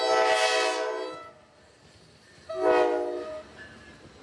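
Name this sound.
train horn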